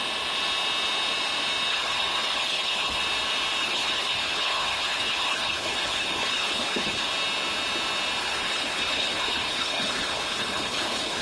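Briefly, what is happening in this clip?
Electric heat gun running steadily, its fan blowing with a constant hiss and whine as it is held on a cracked plastic bumper to soften it. Two sharp taps cut in.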